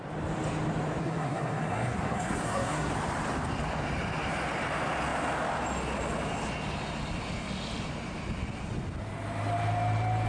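City street traffic fades in: cars and a trolleybus pass, with steady road noise. About nine seconds in, a tram's motor whine starts slowly rising in pitch as the tram moves off.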